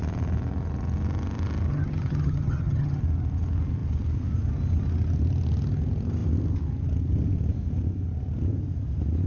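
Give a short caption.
Harley-Davidson V-Rod's V-twin engine, fitted with a Vance & Hines exhaust, rumbling steadily at low speed amid other motorcycles in slow traffic.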